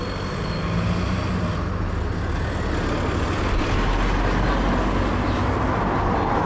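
City traffic ambience: a steady rumble and hiss of road vehicles, with a brief louder bump about three and a half seconds in.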